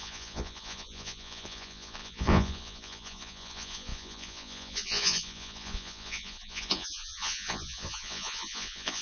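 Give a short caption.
Diced potato frying in coconut oil in a pan.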